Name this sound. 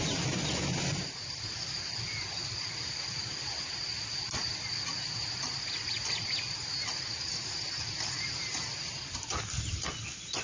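hoe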